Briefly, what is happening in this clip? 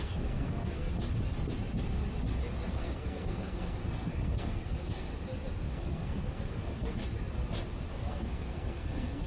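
Train coach running noise, with the wheels clicking irregularly over rail joints.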